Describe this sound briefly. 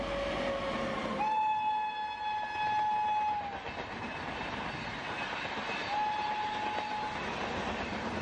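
An express train passes at speed, its WAP-7 electric locomotive's horn sounding in several long blasts over the steady rush and clatter of the coaches on the rails.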